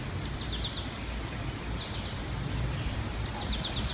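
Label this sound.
animal chirps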